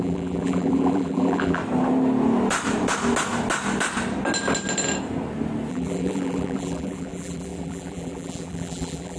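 Metal clinks, taps and scraping as a propeller shaft's universal joint is worked on by hand. A quick run of sharp clicks and a brief metallic ring come between about two and a half and four and a half seconds in, then only softer rubbing.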